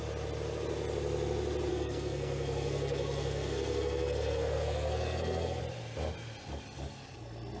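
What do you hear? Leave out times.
Heavy truck's diesel engine running as the truck pulls out and comes closer, growing louder.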